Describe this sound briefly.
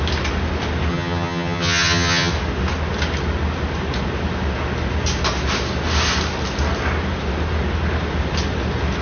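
Soft, scattered rustles as shredded cheese is sprinkled by hand onto a foil-lined casserole pan, over a steady low hum in the room.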